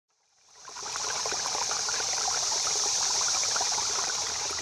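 Running water, like a stream babbling or trickling, fading in over the first second and then running steadily.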